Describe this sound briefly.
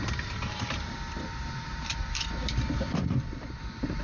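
Scattered clicks and knocks with rustling from someone moving about inside a parked light aircraft's cabin after engine shutdown.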